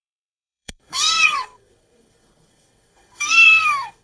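A kitten meowing twice: two drawn-out meows about two seconds apart, each rising and then falling in pitch, the second louder. A single sharp click comes just before the first meow.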